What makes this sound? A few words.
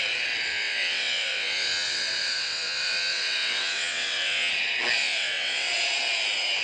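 rotary polisher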